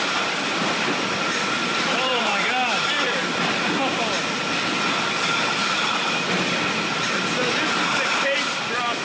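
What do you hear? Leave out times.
Steady din of a brewery bottling and packaging line, with conveyors and machinery running and a constant high whine over the noise.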